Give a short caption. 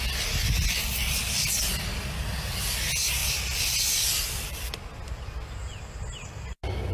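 Aerosol can of foaming glass cleaner spraying onto a vehicle window.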